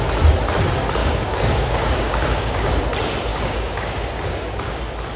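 Jump rope turning and slapping the floor in a steady rhythm, about two or three strikes a second, with a high ping about every second turn. The sound fades gradually.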